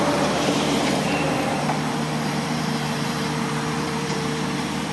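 Komatsu PC200 excavator's diesel engine and hydraulics running steadily as they turn its rotating screening bucket, a constant hum with a steady tone.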